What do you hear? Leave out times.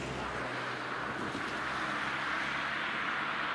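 A car passing close by and driving away on the road. Its engine hum and tyre noise build up.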